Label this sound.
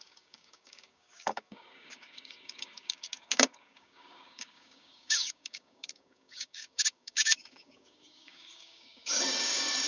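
cordless drill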